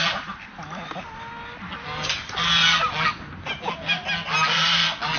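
Domestic geese honking repeatedly, loudest about two seconds in and again near the end.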